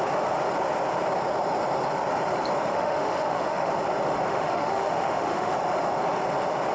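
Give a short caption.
Propane burner of a small melting furnace firing steadily: a loud, even rushing noise that does not change, with the crucible of sterling silver inside held at melting heat.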